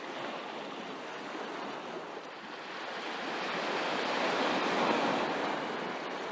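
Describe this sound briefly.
Sea waves breaking and washing over a rocky shore.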